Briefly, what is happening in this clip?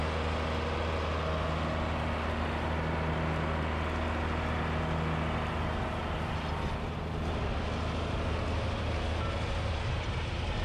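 1982 John Deere 4040's six-cylinder diesel engine running steadily under load, pulling a four-furrow reversible plough through stubble.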